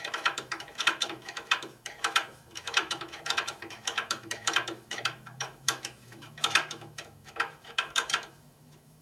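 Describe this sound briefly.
Hand ratchet wrench clicking in rapid runs of strokes as a nut is run onto a footboard mounting bolt.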